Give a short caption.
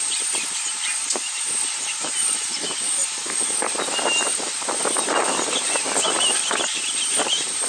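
Elephants feeding in dry grass and brush.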